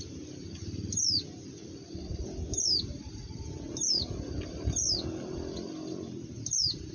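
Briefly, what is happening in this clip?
White-eye (pleci) calling.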